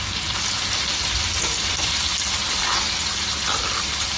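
A knife cutting around a whole avocado through its skin, with a few faint clicks about three seconds in, over a steady hiss.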